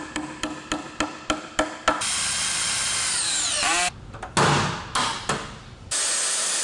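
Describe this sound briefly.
Hammer blows on a nail in quick runs, alternating with a power drill.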